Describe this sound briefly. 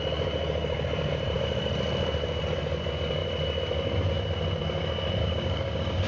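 A boat's engine running steadily: a loud, even low drone with a constant high whine above it.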